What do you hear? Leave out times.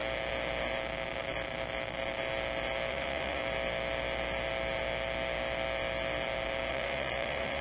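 Powerline noise received on a Kenwood transceiver tuned to 50.100 MHz AM in the 6-metre band: a steady, harsh buzz from the receiver's audio. It is radio-frequency interference from a fault on the power lines, strong enough to reach 50 MHz.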